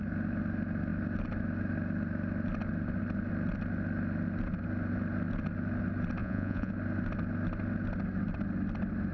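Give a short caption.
BMW G650GS single-cylinder motorcycle engine running steadily at cruising speed, with wind rush on the bike-mounted microphone.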